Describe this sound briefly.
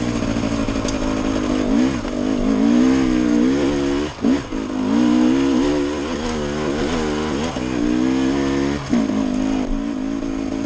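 Dirt bike engine being ridden hard, its pitch rising and falling over and over as the throttle opens and closes, with brief drops where the rider backs off.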